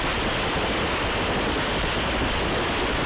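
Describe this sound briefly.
Helicopter in a hover, its rotor and engine making a loud, steady rushing noise that is heard through the open cabin door.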